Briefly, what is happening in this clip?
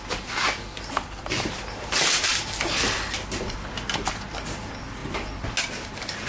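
Scattered clicks, knocks and rustles of hands and a wrench working at a dirt bike's front wheel axle and hub.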